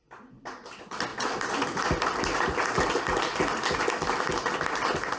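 Audience applauding: many hands clapping together, swelling up over the first second and then holding steady.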